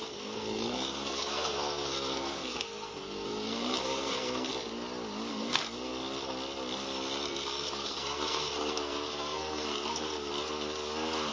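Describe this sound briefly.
Trail motorcycle engine revving up and down in a low gear on a rocky climb, its pitch rising and falling with the throttle. There are a couple of sharp knocks along the way.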